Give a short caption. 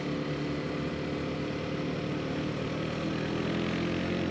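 Motorcycle engine heard from the rider's seat while riding, pulling up through the gears.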